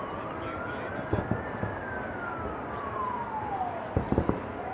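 A siren wailing in a slow rise and fall, climbing for about two seconds, falling for about two more, then starting to climb again near the end. Under it, distant fireworks go off in two clusters of bangs, about one and a half seconds in and again just after four seconds.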